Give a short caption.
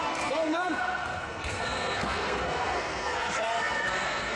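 Thuds of a futsal ball being kicked and bouncing on a sports hall's wooden floor, echoing in the hall. Voices call out over it several times.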